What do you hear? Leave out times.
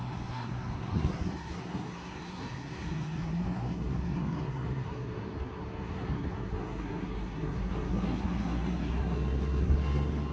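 Highway traffic with tractor-trailers passing at speed.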